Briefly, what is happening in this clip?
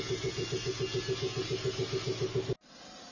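Loud hiss of steel being worked with shop tools.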